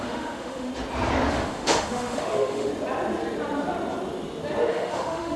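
Indistinct talking in a large indoor hall, with one sharp knock about one and a half seconds in.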